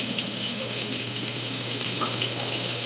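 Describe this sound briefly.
Kitchen tap running steadily into the sink while the garbage disposal runs underneath with a low steady hum, during its foaming cleaning-packet cycle.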